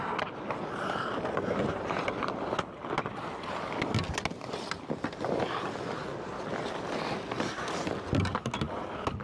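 Ice hockey skates scraping and carving on the ice around the goal, with sharp clacks of sticks and puck striking each other throughout.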